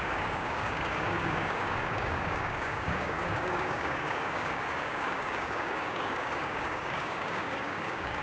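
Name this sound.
applause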